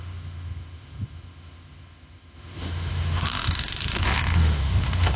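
Car running with a low rumble as its tyre rolls forward onto a small rubber squeeze toy. About three and a half seconds in there is a loud, harsh squeal lasting about a second as the toy is flattened under the tyre, then a couple of small cracks, and the sound cuts off abruptly near the end.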